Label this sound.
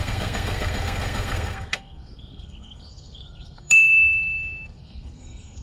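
bell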